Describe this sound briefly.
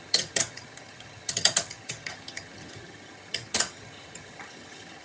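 Lock pick and tension wrench clicking irregularly inside the pin cylinder of a Vachette V136 lock (V5 system, five pins including anti-pick security pins). The clicks are sharp and metallic, sometimes in quick clusters of two or three.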